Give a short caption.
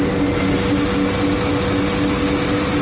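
Rice combine harvester's engine running steadily close by: a loud, even drone with a pulsing hum.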